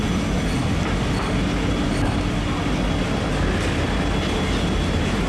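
Loud, steady fish-market background noise: a continuous low rumble with a faint steady hum.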